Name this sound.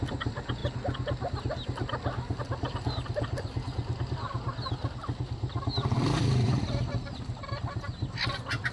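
chicken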